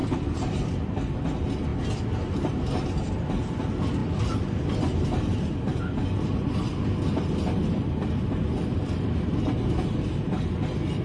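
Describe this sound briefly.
Freight train of open-top coal wagons rolling past close by, steel wheels clicking over the rail joints in a steady clickety-clack over a continuous rolling noise.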